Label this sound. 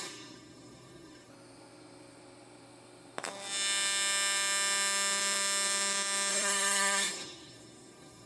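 TIG welder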